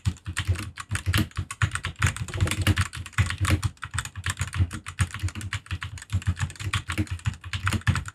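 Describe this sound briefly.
Typing on a Koodo Gecko X 60% mechanical keyboard with Autumn Red linear switches: a fast, steady patter of keystrokes.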